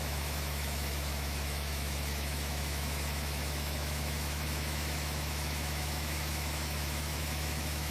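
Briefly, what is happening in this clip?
Large log band sawmill running: a steady, loud machine drone with a low hum and a constant hiss, unchanging throughout.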